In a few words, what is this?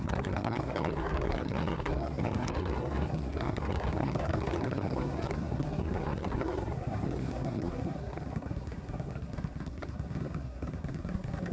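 motorcycle engine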